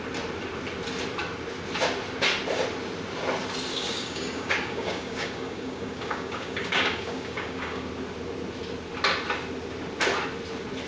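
Scattered small clicks, taps and rattles of hands fitting together small plastic parts and wiring, the sharpest click about six and a half seconds in, over a steady low hum.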